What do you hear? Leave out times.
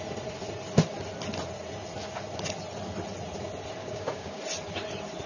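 Laminated wooden drawer fronts of a bed's storage base being handled.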